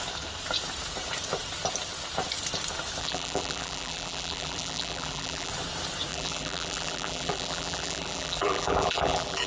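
Egg foo young patty of beaten egg, shrimp and bean sprouts deep-frying in hot oil in a wok: a steady sizzle with scattered crackles as the batter sets. About eight and a half seconds in there is a short, louder burst of clattering.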